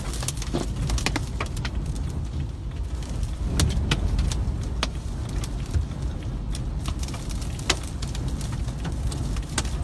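Storm wind rumbling around a car, heard from inside the cabin, with irregular sharp ticks as blown grit and debris strike the windscreen and body.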